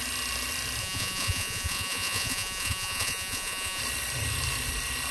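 Rotary electric shaver running with a steady motor buzz, held against the cheek for a dry shave without shaving cream.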